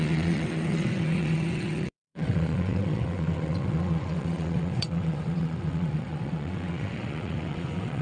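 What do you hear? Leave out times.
Steady low mechanical hum and rumble, with a few light clicks.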